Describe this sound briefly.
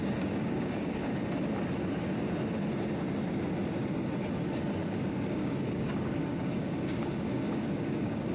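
Cabin noise of a Boeing 737-800 climbing after take-off, its CFM56-7B turbofans and the airflow heard from a seat over the wing: a steady deep rumble with faint, steady high whining tones above it.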